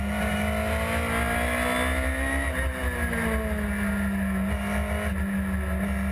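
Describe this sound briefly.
Chevron B16 sports racing car's engine at racing speed, heard from inside the cockpit. The revs climb and fall sharply again and again as it changes up through the gears, with slower drops as it slows for corners. Wind and road rumble run underneath.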